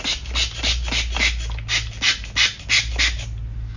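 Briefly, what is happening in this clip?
Hand-trigger spray bottle squirting water onto a plastic headlight lens to wet it for wet sanding.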